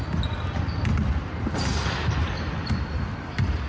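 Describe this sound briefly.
Basketballs bouncing on a hardwood gym floor, a series of irregular dull thuds in a large echoing hall, with players' voices in the background.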